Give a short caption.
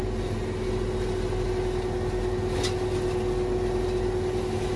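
Cat 299D3 XE compact track loader's diesel engine running hard with the HM418C mulcher head spinning, a steady whine over the engine's rumble while mulching brush.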